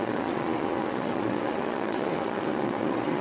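A steady, even rushing noise with no rhythm, running at the same level before and after. A short knock comes near the end.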